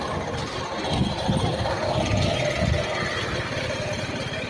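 A motor vehicle's engine running close by, with irregular low pulses, a little louder from about a second in.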